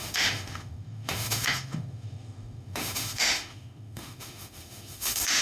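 Kitchen knife slicing a raw carrot diagonally: about five separate cuts at uneven intervals, over a low steady hum.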